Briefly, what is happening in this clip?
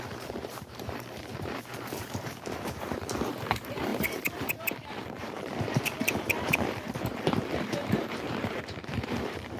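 Horses walking along a dirt trail covered in dry fallen leaves: a steady, uneven patter of hoofbeats and leaf crunching.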